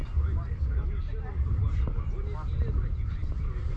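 Inside a passenger coach of a moving train: a steady low rumble of the running gear on the track, with indistinct voices talking over it.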